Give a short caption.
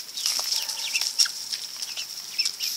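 Seven-week-old chickens peeping and clucking softly and continuously while they peck for treats, many short high calls overlapping.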